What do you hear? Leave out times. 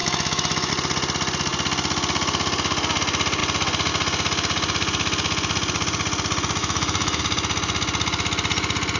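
Captain 20 HP mini tractor's diesel engine running steadily.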